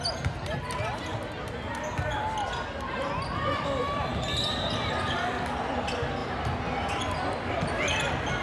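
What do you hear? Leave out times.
Basketball being dribbled on a hardwood court in a large gym, with sneakers squeaking now and then as players run and cut, over the voices of players and spectators.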